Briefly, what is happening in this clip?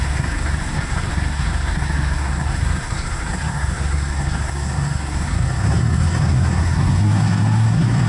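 Engine running steadily at a low, even hum.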